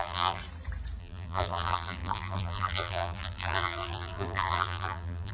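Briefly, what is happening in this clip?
Water splashing and dripping in a washbasin as hands scoop and pour water over a baby monkey being bathed.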